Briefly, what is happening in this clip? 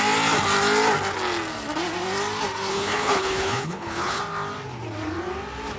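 Drift car's engine revving hard, its pitch climbing and dropping again and again, with tyre squeal as the car slides sideways through a drift run.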